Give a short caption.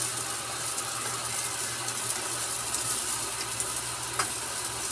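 Fried rice sizzling in a nonstick pan while a black spatula stirs and scrapes through it, with a few sharp taps of the spatula against the pan, over a steady low hum.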